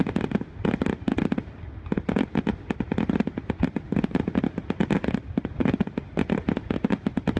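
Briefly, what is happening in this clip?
Aerial fireworks display.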